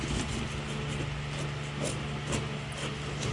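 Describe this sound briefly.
A steady mechanical hum, with scattered light clicks and knocks as salted fermented shrimp is scooped and pressed into plastic jars by gloved hands.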